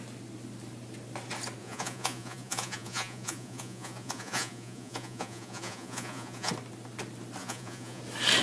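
Colored pencils and markers clicking and tapping in the slotted tray of a wooden art-set case as hands press along the rows: many small, irregular clicks, then a louder brief scrape near the end.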